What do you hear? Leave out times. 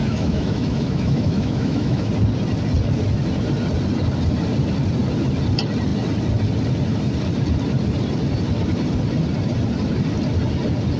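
Cabin noise of a Boeing 737 MAX 9 on final approach, a steady rush of air and engine sound.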